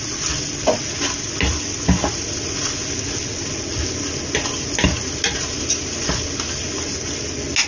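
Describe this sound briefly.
Ground pork frying in a nonstick pan, sizzling softly while wooden spatulas stir and scrape it with frequent light knocks against the pan; the sizzle slowly dies down.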